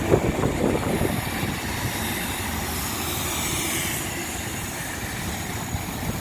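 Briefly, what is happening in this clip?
Long Island Rail Road M9 electric multiple-unit train passing at close range, a steady rumble of steel wheels on rail with louder surges now and then as the bogies go by.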